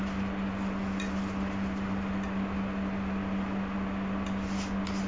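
Steady low hum throughout. Salt is poured from a plastic bottle into a bowl, heard as a brief soft hiss near the end, with a faint click about a second in.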